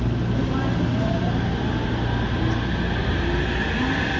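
JR West 225 series electric train pulling away from the platform: a steady rumble of wheels on rail with the faint rising whine of its traction motors as it gathers speed.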